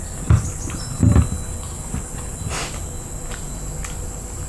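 A ceramic dinner plate set down on a hard table top: two short, low knocks, about half a second in and again half a second later, then a few faint small ticks.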